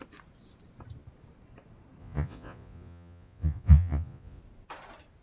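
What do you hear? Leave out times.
Scattered small clicks and knocks.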